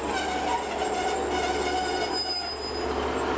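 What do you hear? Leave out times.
Two-coach diesel multiple unit pulling out and running close past the platform, with steady rumble and rail noise.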